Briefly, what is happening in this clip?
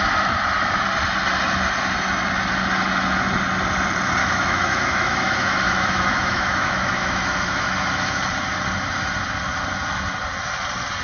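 Tractor engine running steadily while working a side-mounted grass mower through a hayfield, a low drone that fades gradually as the tractor moves away.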